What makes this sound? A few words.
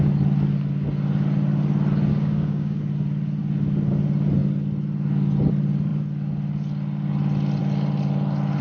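tractor engine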